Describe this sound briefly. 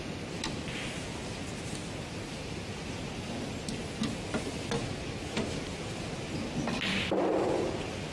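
Snooker balls clicking and knocking as they are taken from the pockets and set back on the table and into the triangle: scattered single sharp clicks.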